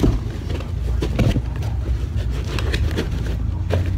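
An AR-15 rifle is set by hand into a foam cut-out in a hard rifle case and pressed down, making a few soft knocks and rubs against the foam and case. The first knock, just after the start, is the loudest. A faint low hum runs underneath.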